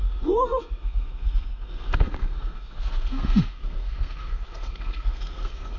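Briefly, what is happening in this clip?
Sea water rushing and splashing around a board riding a small wave, heard at water level with a low wind-and-water rumble on the microphone.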